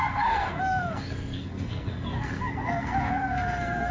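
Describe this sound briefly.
Roosters crowing.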